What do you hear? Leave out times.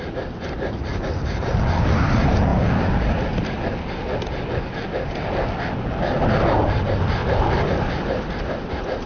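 Wind rushing over a handlebar-mounted camera's microphone as a road bike rides along a paved trail, swelling and easing with the rider's speed and gusts.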